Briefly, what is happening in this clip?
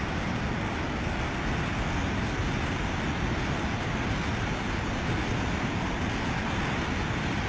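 Flash-flood torrent of muddy water rushing and churning, a loud, steady roar with no break.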